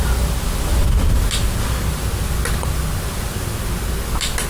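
A computer mouse being clicked: four sharp clicks, spaced out, the last two close together near the end, over a faint low hum.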